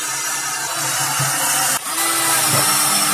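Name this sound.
cordless drill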